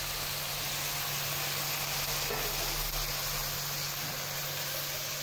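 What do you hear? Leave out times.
Sliced onions and green peppers sizzling steadily as they fry in a stainless steel pot on a gas stove, stirred with a spoon, with a couple of light knocks.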